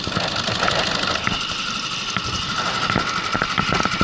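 Small conventional fishing reel being cranked against a hooked fish, with a faint steady whine and irregular sharp clicks that come thicker in the last second and a half.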